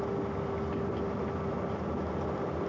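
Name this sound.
mechanical drone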